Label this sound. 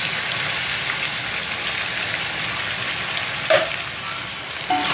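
frying food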